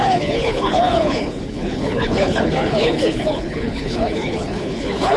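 Crowd chatter: many voices talking over one another at once, with no single speaker standing out.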